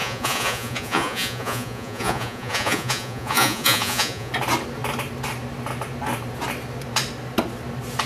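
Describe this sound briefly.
Scattered light metallic clicks and knocks as a metal transmission dipstick tube is worked by hand past the exhaust and chassis parts under the truck.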